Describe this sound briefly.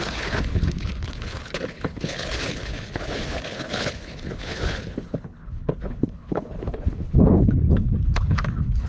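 Cardboard boxes and plastic packaging being handled and opened: scattered clicks and knocks.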